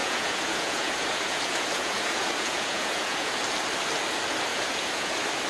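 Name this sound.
rain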